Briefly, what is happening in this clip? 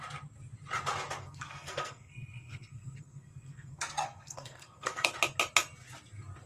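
Kitchenware clatter.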